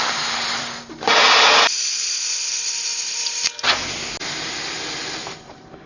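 Hand plasma cutter cutting through steel plate: a harsh, steady hiss, loudest for about half a second just before the cut ends. It is followed by a thinner hiss of air from the torch, a click, and a further hiss that stops shortly before the end. The cutter's tip, which the operator suspects is getting worn, left the cut a little crooked.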